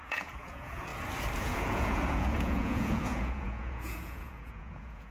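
A sharp click just after the start, then a rumbling rush of noise that builds over a couple of seconds and fades away again: a vehicle passing by.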